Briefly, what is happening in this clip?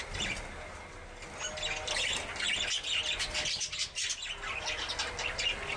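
A flock of budgerigars chattering continuously, a dense stream of short high chirps and squawks.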